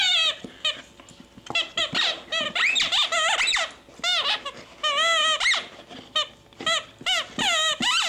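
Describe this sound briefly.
A squeaky dog toy being chewed by a bull terrier.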